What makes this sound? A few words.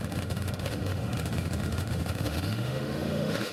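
truck engine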